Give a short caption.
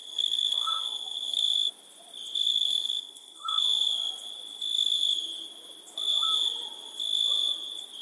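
Crickets chirping.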